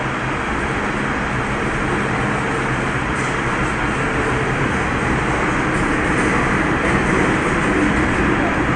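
Interior of an MTR M-Train car (set A143/A146) running between stations: a steady rumble of wheels on rail and traction-motor hum that grows slowly louder.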